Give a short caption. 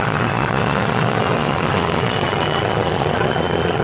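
Passenger coaches rolling past close by, with clickety-clack of their wheels over the rails. After a short break, a Class 37 diesel locomotive with its English Electric V12 engine works a train past.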